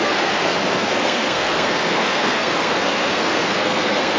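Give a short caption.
A brook swollen with snowmelt and rain, rushing in a steady, loud wash of water.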